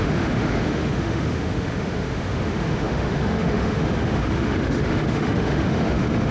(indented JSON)
{
  "title": "Raining in A Coruña (Spain) - Sant Feliu, Spain",
  "date": "2009-06-05 03:02:00",
  "latitude": "43.36",
  "longitude": "-8.40",
  "altitude": "13",
  "timezone": "Etc/Universal"
}